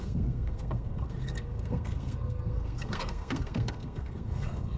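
Handling noises in a plastic fishing kayak as a caught largemouth bass is held and unhooked: scattered knocks and clicks, with two louder knocks a little past three seconds in. Underneath are a low rumble and a faint steady hum.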